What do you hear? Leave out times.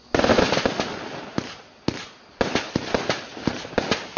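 Klasek 268-shot, 20 mm calibre firework battery firing.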